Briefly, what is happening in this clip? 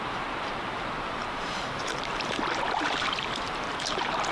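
Steady rush of flowing stream water.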